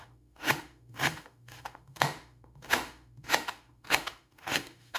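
Kitchen knife slicing through white radish (daikon) and striking a plastic cutting board: a run of about seven sharp chops at an even pace, roughly one every half second or so.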